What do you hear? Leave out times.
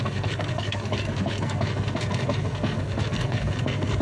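Maytag Heritage top-load washing machine agitating a load of blankets in water: a steady low motor hum with the churn and slosh of the agitator and wash water.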